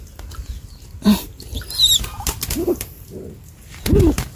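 A soaked pigeon flapping its wet wings while it is handled, heard as scattered flaps and scuffs with a few faint short calls. A brief low thud near the end is the loudest moment.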